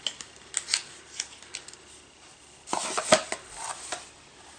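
Cardboard packaging and tissue paper being handled: scattered light clicks and taps, then a brief burst of rustling and knocks about three seconds in as a small box comes out of the calendar.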